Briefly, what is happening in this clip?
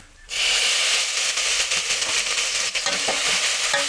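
Minced garlic sizzling in hot oil in a metal pot, stirred with a metal spoon that clicks and scrapes against the pot; later pork slices and red chillies sizzle as they are stir-fried.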